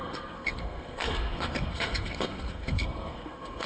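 Badminton rally: rackets striking the shuttlecock in sharp hits at irregular intervals, the loudest near the end, with short squeaks from court shoes between them.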